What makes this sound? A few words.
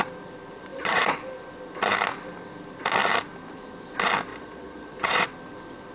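MIG welder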